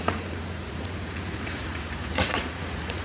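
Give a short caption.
Close-up chewing and crunching of a flaky Nutella puff-pastry twist.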